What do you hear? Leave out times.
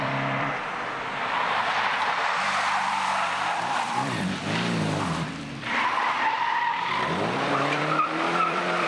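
Rally cars driven hard past on a tarmac stage, their engines revving, with the pitch climbing and falling repeatedly as they accelerate, change gear and brake.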